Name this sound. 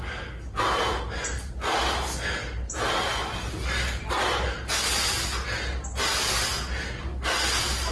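breathing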